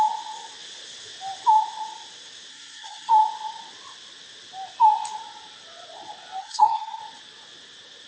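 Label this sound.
bird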